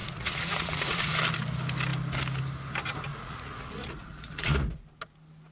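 Plastic shopping bags rustling and being set down in a car boot over a steady low hum, then a single heavy thump near the end as the boot lid shuts, after which the sound goes muffled and quiet.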